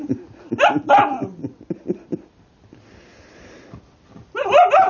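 Husky puppy vocalising in play: two sharp, pitch-bending yips about a second in and a louder run of rising-and-falling cries near the end, with quieter low grumbling between.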